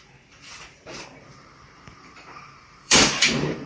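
Gas stove burner being lit: two sharp igniter clicks about a third of a second apart near the end, after a few faint handling sounds.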